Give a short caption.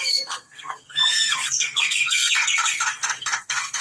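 A mixed aviary flock of mynas, starlings and other small caged birds calling over one another: fast chattering runs, high whistled notes and squawks, with short lulls.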